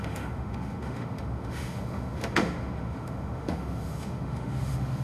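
A few faint knocks and clicks from hands working on the car's plastic front bumper and its fasteners, the clearest about halfway through, over a steady low background hum.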